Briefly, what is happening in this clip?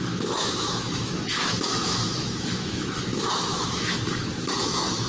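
A tennis rally.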